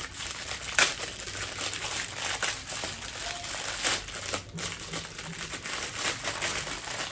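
Thin clear plastic packaging bag crinkling as hands work it open, a continuous crackle with a few sharper crinkles about half a second in and again about three and a half seconds in.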